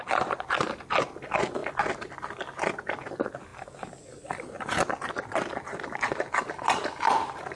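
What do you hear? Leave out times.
A Doberman crunching and chewing pieces of carrot, with rapid sharp crunches.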